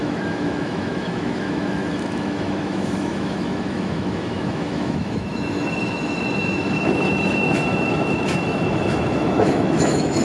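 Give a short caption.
CTA 'L' rapid-transit train running on the rails, a steady noise throughout.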